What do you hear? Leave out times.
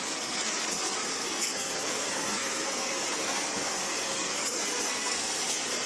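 Glass lid edge grinding machine running: grinding wheels working the edges of glass lids under coolant water, giving a steady hiss of motor, abrasion and water, with faint whining tones coming and going.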